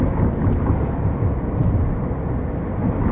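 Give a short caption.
Car driving along, with a steady low rumble of tyre and engine noise.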